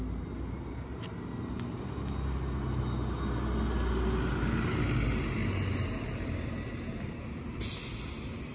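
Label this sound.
bus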